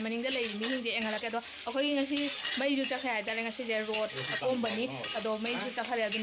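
A metal ladle scraping and clinking in a cooking pot as food is stirred and sizzles, under a woman talking throughout.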